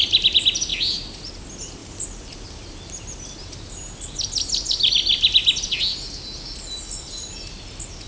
Genappe, Belgique - Common Chaffinch
The basic warbling of the Common Chaffinch in the woods.